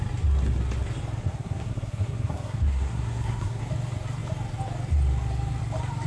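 Motorcycle running along a rough stone-paved track, with a steady low engine and road rumble. Three heavy low thumps stand out, about two seconds apart.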